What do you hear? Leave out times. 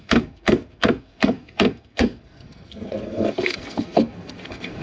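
Hammer blows on wood.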